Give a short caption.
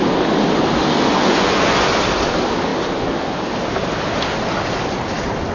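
Surf washing up a sandy beach, with wind buffeting the microphone.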